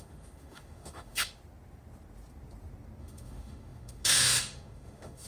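Rustling and shuffling as a person climbs into a car's driver seat, over a low steady background rumble. There is a short click about a second in, and a half-second burst of rustling noise about four seconds in.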